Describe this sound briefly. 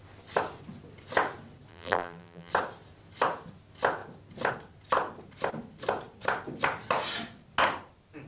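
Two people chopping with knives on wooden chopping boards.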